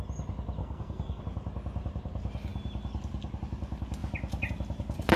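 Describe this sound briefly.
A small engine idling steadily, with an even, rapid pulse.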